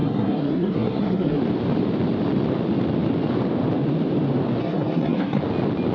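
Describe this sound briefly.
Steady rushing wind noise from the airflow of a hang glider in flight, buffeting the glider-mounted camera's microphone.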